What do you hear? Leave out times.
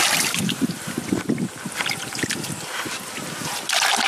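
A hand sloshing and splashing in shallow muddy water while groping into a hole in the bank for fish.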